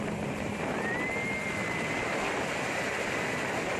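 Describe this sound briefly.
Open-cockpit gyrocopter in flight: a steady rush of wind over the microphone mixed with the drone of the engine and propeller.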